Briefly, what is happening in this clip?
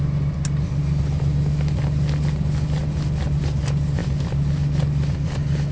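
Steady low drone of an idling vehicle engine, with faint scattered clicks of a screwdriver turning a screw in the steering column's turn-signal switch.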